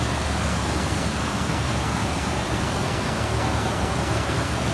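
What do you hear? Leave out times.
Coffee wet mill at work: water rushing through the washing channels and a coffee pulping machine running, a loud steady noise with a low hum underneath.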